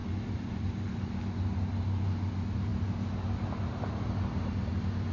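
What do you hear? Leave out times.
A steady, low mechanical hum from a running motor, unchanging throughout.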